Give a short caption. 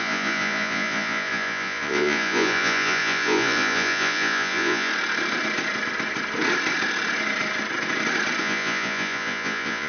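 Yamaha Blaster 200's single-cylinder two-stroke engine running after a rebuild, idling and blipped up and down on the throttle several times. It has a slightly bearing-like note from the freshly replaced bearings, which the owner expects to quiet down with a few minutes of runtime.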